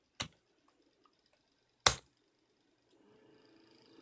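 Computer keyboard keystrokes: a light key click about half a second in, then a single louder click about two seconds in, the Enter key sending the speed value 150 to the Arduino motor sketch. A faint hum comes in near the end.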